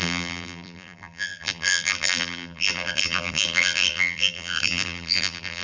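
A padlock and rusty barrel bolt being worked on a galvanized sheet-metal door: a scrape at the start, then about a second in a quick run of sharp metallic clinks and rattles with a ringing tone, as the lock is handled to open the door.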